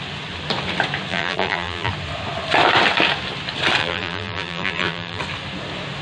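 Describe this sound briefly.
Frozen mixed vegetables sizzling in hot oil in a nonstick wok, with irregular crackles and pops, sometimes in quick clusters.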